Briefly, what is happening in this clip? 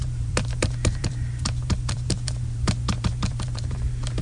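Small plastic dye ink pad cube tapped repeatedly onto a clear photopolymer stamp to ink it.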